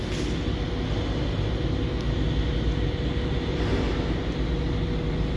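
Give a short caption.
A 1988 passenger lift car travelling in its shaft: a steady low rumble with a faint hum, easing off as it slows.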